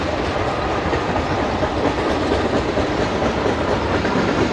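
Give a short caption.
Freight train of tank cars rolling past.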